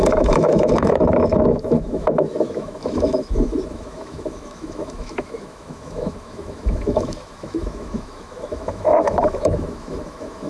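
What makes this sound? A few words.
kayak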